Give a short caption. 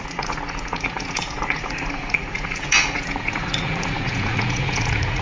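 Cornflour-thickened vegetable manchurian gravy boiling in a pan, bubbling steadily with many small popping bubbles.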